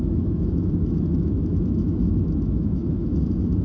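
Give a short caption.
Cabin noise inside a Boeing 737-800 taxiing: a steady low rumble from its CFM56 engines at low power and the wheels rolling, heard over the wing.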